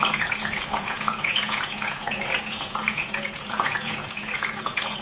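Whole flour-dusted red tilapia frying in plenty of hot oil in a frying pan, a steady dense sizzle and crackle, just after the fish went into the oil.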